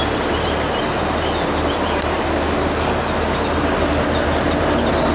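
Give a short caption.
Countryside ambience: a steady rustling haze.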